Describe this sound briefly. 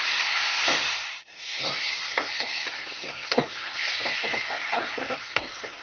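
Crushed tomatoes sizzling loudly as they hit hot oil and fried onions in a frying pan.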